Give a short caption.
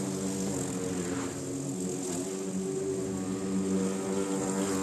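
Petrol walk-behind rotary lawn mower running steadily while cutting grass.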